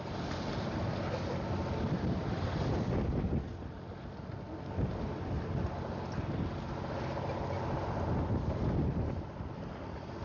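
Wind buffeting the microphone over the steady running of a fishing boat's engine.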